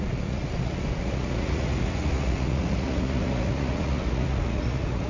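Steady riding noise from a moving motorcycle: wind rushing over the microphone and the bike's engine running at an even cruising speed.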